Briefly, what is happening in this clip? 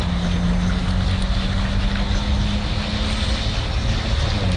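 Motorboat engine droning low and steady, with wind rumbling on the microphone.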